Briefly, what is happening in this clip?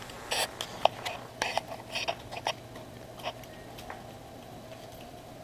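A knife spreading peanut butter on a slice of bread on a paper plate.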